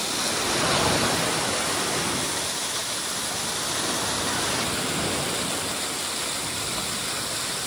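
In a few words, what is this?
lake waves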